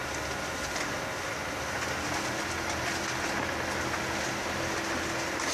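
Tour boat's motor running steadily under way: a low, even drone with a hum that grows stronger about two seconds in, and scattered light clicks and knocks over it.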